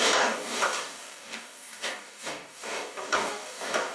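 Manual rail tile cutter being worked on a floor tile: the carriage and scoring wheel scraping along the tile and rails in about half a dozen short, rasping strokes.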